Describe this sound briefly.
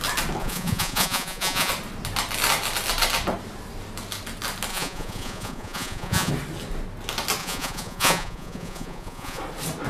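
Irregular bursts of close rustling and crackling, as of paper and cloth being handled.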